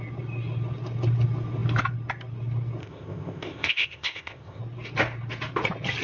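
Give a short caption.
A raw chicken egg being cracked over a stainless steel pot, with a few sharp taps and cracks of shell.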